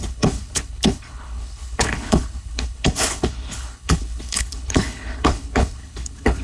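Light, irregular taps and a faint paper rustle as the nozzle of a small liquid glue bottle is dabbed along the edge of a paper strip, about one or two taps a second.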